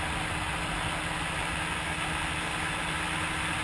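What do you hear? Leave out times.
Powered paraglider engine running at a steady speed in flight.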